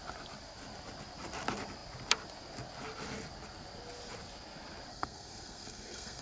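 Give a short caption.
Steady high-pitched trill of night insects in the woods, a cricket-like chorus, with a few faint sharp clicks scattered through it.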